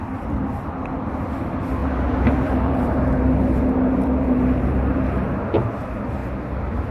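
Steady outdoor background noise with a low motor hum that swells for a few seconds in the middle and then fades away.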